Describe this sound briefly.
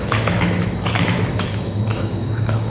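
A person eating by hand, chewing with soft mouth sounds, while fingers break crisp papad and mix it into rice on a plate. The sound is faint, with irregular small crackles and clicks.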